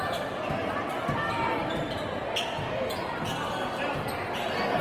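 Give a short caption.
Basketball dribbled on a hardwood gym floor, with repeated sharp bounces, over the steady chatter of a crowd in a large, echoing gymnasium.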